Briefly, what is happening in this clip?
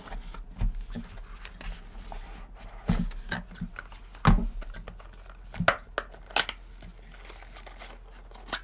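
A small cardboard product box being opened and unpacked by hand: rustling, scraping and sharp knocks of cardboard and the items inside being handled.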